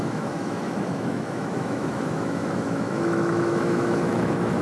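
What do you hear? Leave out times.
Motorcycle engine running while riding, under a steady rush of wind on the helmet microphone.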